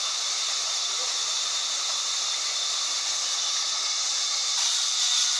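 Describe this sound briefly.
Sawmill band saw cutting lengthwise through a log: a loud, steady hissing whine of the blade running through the wood.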